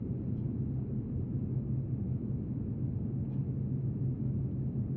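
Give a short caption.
Steady cabin noise of an Airbus A330-200 in descent: the even drone of airflow and the GE CF6-80E1 engines, with a constant low hum.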